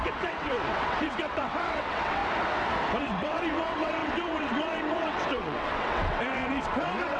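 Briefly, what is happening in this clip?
Arena crowd cheering and shouting at a heavyweight knockout, many voices overlapping without a break, with a few dull thumps.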